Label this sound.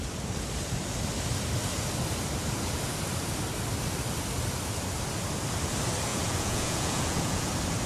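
ocean surf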